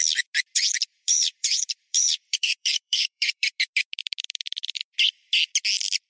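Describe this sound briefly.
Edited swiftlet call track: a recording of swiftlets chirping and twittering, played to lure swiftlets into a nesting house. High chirps and rapid clicking trills come in bursts cut by sudden short silences, with nothing in the low range.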